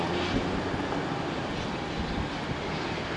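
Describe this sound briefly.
Boeing 767-300 freighter's jet engines on final approach.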